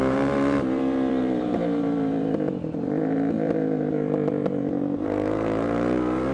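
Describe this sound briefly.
Single-cylinder supermoto motorcycle engine accelerating hard, its pitch climbing in long pulls and dropping off several times as the throttle is closed or the gears change. Wind rushes over the microphone while the bike is moving fast.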